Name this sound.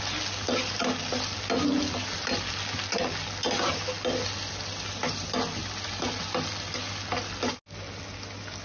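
frying pan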